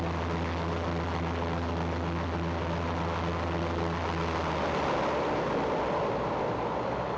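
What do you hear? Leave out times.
Shvetsov ASh-82T fourteen-cylinder radial engine of an Ilyushin Il-14, cowlings removed, running loud and steady in a ground run-up with the propeller turning.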